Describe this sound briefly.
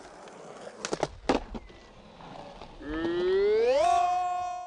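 Skateboard wheels rolling on concrete, growing louder.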